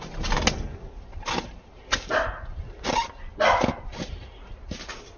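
A German shepherd-type dog playing with an inflated rubber balloon, nosing and knocking it around: a series of short, sharp sounds about every half second to a second.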